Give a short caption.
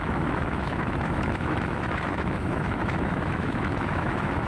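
Wind rushing over the microphone of a moving Hero motorcycle, with the bike's engine running under it.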